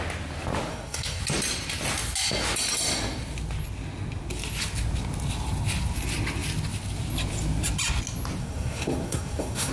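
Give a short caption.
Small metal parts and hand tools clinking and tapping irregularly while a motorcycle engine is worked on.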